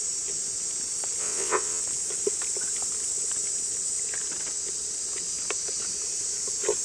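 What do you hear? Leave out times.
Steady high-pitched buzzing of insects, with scattered light clicks and knocks from a wooden spoon against a clay cooking pot as the soup is stirred.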